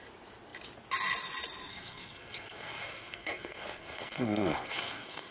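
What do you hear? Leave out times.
Aerosol carburetor cleaner sprayed through its straw into a lawn mower's carburetor intake.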